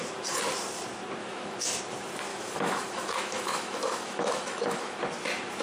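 A utensil stirring dry cake ingredients (flour, sugar, cocoa powder) by hand in a stainless steel mixing bowl: soft scraping with irregular light knocks against the metal.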